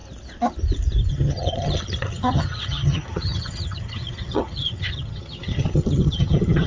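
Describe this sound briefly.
Cooked rice scooped by hand from an aluminium bowl into a metal cooking pot: soft rustles, scattered clicks and light knocks of metal.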